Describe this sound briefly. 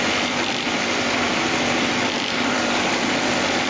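Newlong bag-making machine running: belt conveyors, rollers and industrial sewing head in continuous operation. It makes a steady mechanical clatter over a constant hum.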